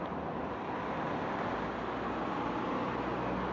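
Steady outdoor city ambience of road traffic, with a low engine hum coming in about one and a half seconds in.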